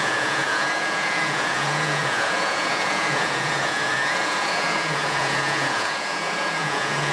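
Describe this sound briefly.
Nilfisk GM80 canister vacuum cleaner running steadily as its floor nozzle is pushed back and forth over a shag rug.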